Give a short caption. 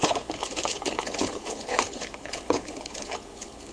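Paper engine gaskets and their paper and cardboard packaging crinkling and rustling as they are handled and sorted.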